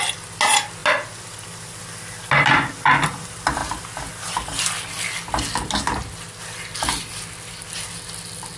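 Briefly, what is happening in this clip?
Raw chicken breast cubes going into a hot oiled nonstick frying pan and being stirred with a plastic slotted spatula.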